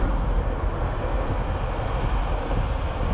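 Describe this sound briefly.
Wind rushing through the open cabin of a Ford Mustang convertible on the move, buffeting the microphone over a steady low rumble of road and engine noise.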